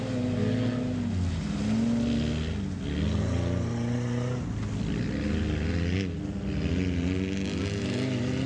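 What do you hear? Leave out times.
Off-road 4x4's engine revving hard under load, its pitch climbing and dropping again and again with throttle and gear changes.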